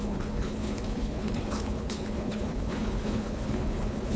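Fingertips pressing and flattening small balls of mochi dough on a miniature wooden cutting board: faint soft taps and scattered clicks, most distinct about one and a half seconds in, over a steady low hum.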